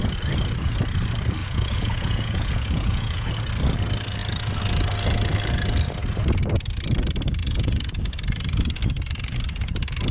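Wind buffeting the microphone on a sailing catamaran's deck as the sails are raised. From about six and a half seconds in comes a fast run of clicking as lines are worked at the rope clutches.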